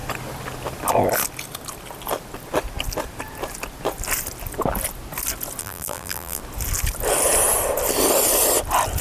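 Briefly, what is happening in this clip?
Close-miked eating: biting and chewing of smoked pork fat cooked with perilla seeds, with soft crunches and clicks from the mouth.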